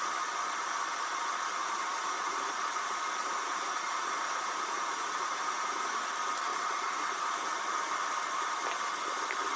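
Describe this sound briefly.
Steady hiss with a faint hum, unchanging throughout.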